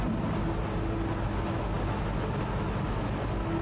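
Steady low rumble and hum of background noise, with a faint higher tone coming and going.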